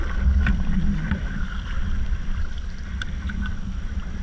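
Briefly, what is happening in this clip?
Small outboard motor on a fishing kayak running steadily under way, a low drone with a higher whine riding above it.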